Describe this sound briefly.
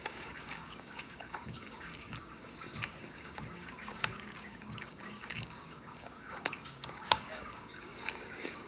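Close-up eating sounds of a man chewing loaded fries: wet smacking and clicking mouth noises, with a few sharper clicks standing out.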